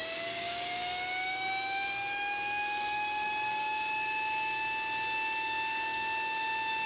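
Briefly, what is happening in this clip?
Fidget spinner driven by a jet of compressed air from a long nozzle.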